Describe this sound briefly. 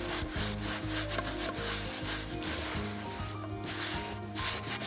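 Kitchen paper rubbed hard around the inside of an iron pan with oil and coarse salt, scouring off the burnt-on crust after seasoning.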